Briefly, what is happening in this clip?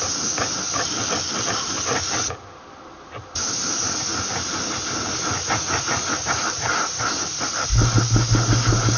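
Airbrush spraying paint onto a wooden crankbait: a steady airy hiss in several spells, each cutting off abruptly.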